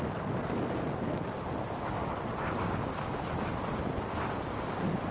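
Strong wind buffeting the microphone over choppy, whitecapped sea, with waves washing against the pier pilings beneath it.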